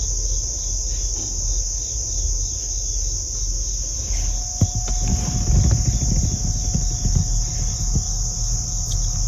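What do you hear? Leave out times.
A steady, high-pitched chorus of insects.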